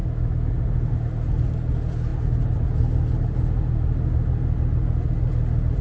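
Steady low rumble of an idling engine, even and unchanging.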